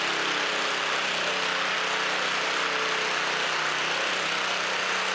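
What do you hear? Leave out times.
Garden tractor engine running hard under load as it drags a weight-transfer sled down a dirt pulling track: a loud, steady drone whose pitch wavers slightly as the engine lugs.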